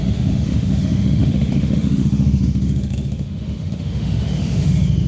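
Touring motorcycles rumbling past one after another at parade speed. Their engine sound eases about halfway through, then swells again as the next bike goes by.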